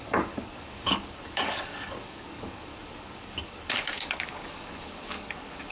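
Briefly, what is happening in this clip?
Plastic rice paddle scraping and tapping against a ceramic bowl while mixing rice with chopped greens: a scatter of short clicks and scrapes.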